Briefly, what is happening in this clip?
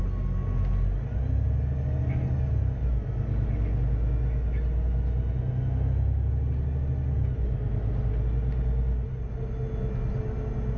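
VDL DB300 double-decker bus with a Cummins ISBe 6.7-litre six-cylinder diesel and Voith DIWA automatic gearbox, running on the road: a steady low engine rumble with thin whines that slowly rise and fall in pitch.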